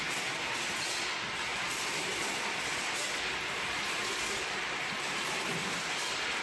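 Sausage weighing and packing line running: a steady mechanical din from conveyors and machinery, with light clacks every half second or so.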